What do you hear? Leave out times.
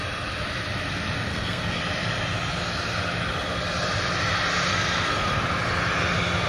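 Twin jet engines of an Airbus A330 airliner on final approach with its gear down, the jet noise growing steadily louder as the plane nears.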